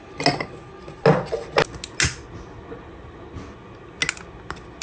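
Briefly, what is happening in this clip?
Irregular light clicks and knocks of small hard objects being handled and set down, some coming in quick clusters of two or three.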